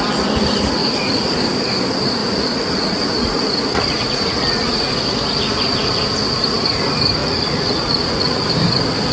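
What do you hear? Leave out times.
Honeybees humming faintly in a hive.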